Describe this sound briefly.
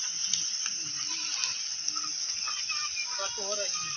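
Meat frying and sizzling in an iron wok over a wood fire.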